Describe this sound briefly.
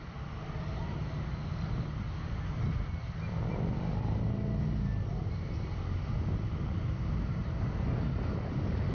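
Steady low rumble of wind buffeting the microphone of a camera mounted on a Slingshot ride capsule as it hangs and sways in the air.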